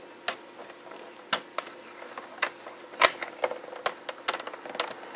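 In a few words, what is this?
cable plugs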